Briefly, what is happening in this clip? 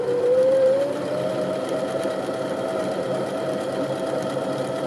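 Janome 725s sewing machine stitching a straight seam.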